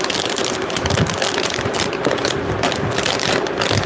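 Plastic jewellery packets crinkling and rustling as they are handled, a steady run of small crackles and clicks.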